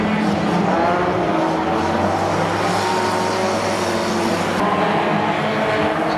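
Several junior banger race cars running together in a pack, their engines revving up and down with overlapping, shifting pitches over a steady din.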